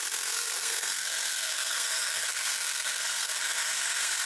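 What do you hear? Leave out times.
Electric hand mixer whirring steadily, its beaters whipping eggs in a stainless steel bowl.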